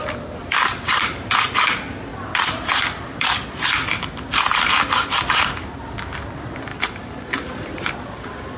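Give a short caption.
Plastic packaging crinkling and rustling as packed items are handled.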